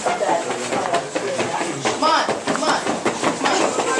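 Indistinct talk of several people at once in a busy room, with small knocks and rustles.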